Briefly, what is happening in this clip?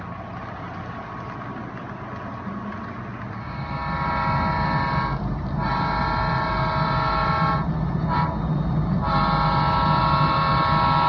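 Diesel locomotive chord horn sounding the grade-crossing signal, long, long, short, long, over the steady rumble of the passing locomotives' engines, from a model train's sound system.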